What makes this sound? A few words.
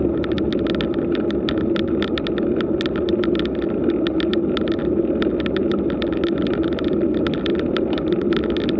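bicycle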